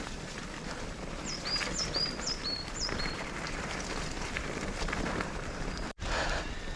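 Cube Stereo Hybrid e-bike rolling over a dirt trail, with wind rushing on the microphone and the bike rattling over bumps. A bird sings a run of about five short high notes, each dropping in pitch, about one and a half to two and a half seconds in. The sound cuts out for an instant about six seconds in, then the riding noise resumes.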